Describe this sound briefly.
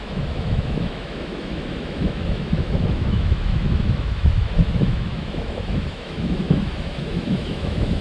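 Wind buffeting the microphone in uneven gusts, a low rumble that swells and falls, over the steady rush of a shallow river.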